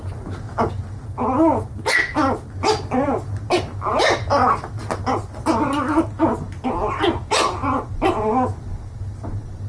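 A small puppy yapping and growling at its own reflection in a mirror: sharp high barks mixed with quicker, wavering growly yips.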